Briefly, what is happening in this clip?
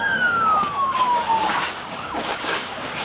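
A vehicle's low, steady rumble.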